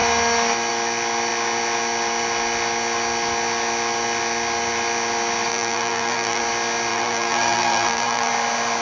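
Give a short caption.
Small electric vacuum pump running steadily, its motor holding a constant hum and whine as it draws warm motor oil up into the extraction chamber.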